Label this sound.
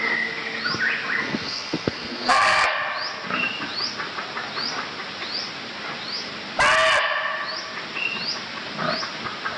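barking deer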